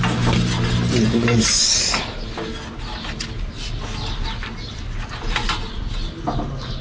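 Scattered light clicks and clinks of tools and metal parts being handled, with a brief hiss just after one and a half seconds in. A low bird coo sounds underneath until about one and a half seconds in.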